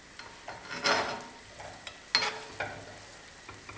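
A steel ladle scraping and clinking in a non-stick frying pan while tagliarini are twirled into a nest, over a faint sizzle. There is a longer scrape about a second in, then a sharp ringing clink and a few lighter taps.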